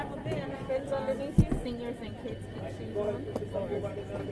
Hartsfield-Jackson Atlanta International Airport, N Terminal Pkwy, Atlanta, GA, USA - At The Security Checkpoint
Arriving at the security checkpoint after waiting in line. This was captured on a Moto G7 Play with the Field Recorder app installed in order to ensure decent audio quality. In this recording, the phone is placed in a bin and brought through the bag checking machine. The acoustics are altered by the placement of the device within the bin. TSA officials and air travelers are heard from all directions.
18 August 2022, ~12:00